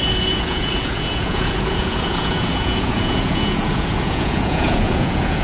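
Slow-moving truck traffic: heavy truck engines rumbling as the vehicles creep along, with a high-pitched vehicle horn held for about two seconds at the start, then sounding in short toots until about four seconds in.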